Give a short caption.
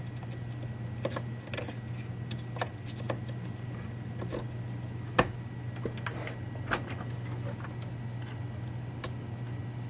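About ten irregular sharp plastic clicks and taps as DDR4 memory modules are pressed into the motherboard's DIMM slots and handled.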